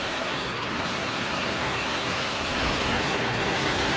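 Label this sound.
rain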